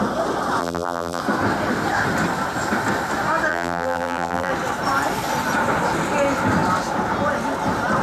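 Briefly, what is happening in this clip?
Passenger train running, heard from inside the carriage as a steady rumble, with indistinct voices talking over it.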